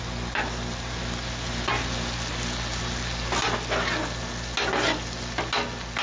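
Chili of ground meat, beans and vegetables sizzling on a Blackstone flat-top steel griddle while a metal spatula stirs it. The spatula clacks and scrapes against the griddle surface in about six sharp clicks over a steady sizzle.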